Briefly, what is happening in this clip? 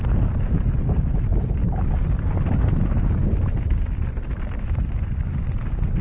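Wind buffeting a helmet-mounted camera microphone during a fast mountain-bike descent, over the crunch and rattle of tyres and bike on loose stones.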